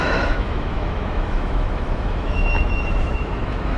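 Steady low rumble of city street traffic, with a faint thin high tone about two and a half seconds in.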